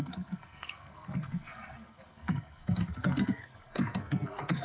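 Typing on a computer keyboard: irregular runs of quick keystrokes, thinning out for a moment about a second in before picking up again.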